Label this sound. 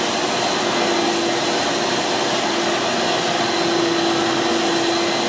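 carpet cleaner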